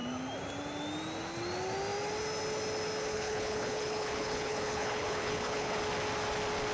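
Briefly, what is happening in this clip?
105 mm electric ducted fan of an HSD F-16 RC jet spooling up.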